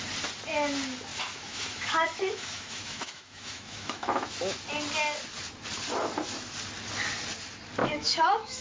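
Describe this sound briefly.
A chop sizzling in an electric frying pan, a steady hiss with small crackles, under children's voices talking indistinctly.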